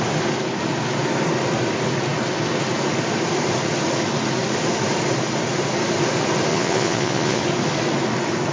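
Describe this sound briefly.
Steady rush of air over a glider in flight, heard from inside the cockpit: a constant, loud noise that does not change.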